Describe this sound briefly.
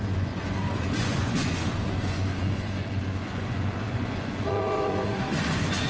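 Double-stack intermodal well cars rolling steadily past on jointed track, with a continuous low rumble and repeated wheel clatter.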